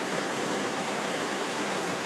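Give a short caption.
Mountain stream cascading over rocks, a steady rush of water.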